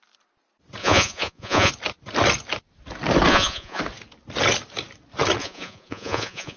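Hands squeezing and kneading a large lump of puffy slime, giving a run of about eight squishing squelches, roughly one a second, starting about a second in and cutting off suddenly at the end.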